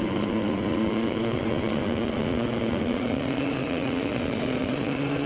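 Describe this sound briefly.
Powered parachute's engine and propeller running in flight, heard from the pilot's helmet with wind noise.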